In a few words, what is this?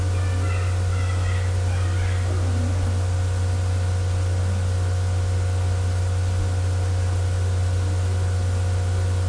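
electrical hum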